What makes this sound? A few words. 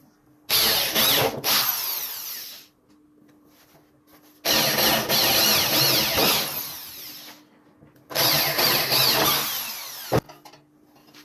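power drill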